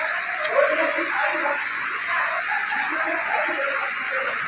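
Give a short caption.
Waterfall pouring off a rock cliff: a steady rushing hiss of falling water and spray.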